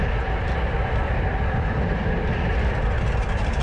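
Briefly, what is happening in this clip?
Wind buffeting a GoPro's microphone on a racing bicycle at speed: a steady, fluttering rumble of rushing air.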